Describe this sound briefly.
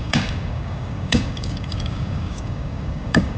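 Large bushcraft knife (Wenger Wolverine) chopping into a stick laid on a log: five sharp strikes at uneven intervals.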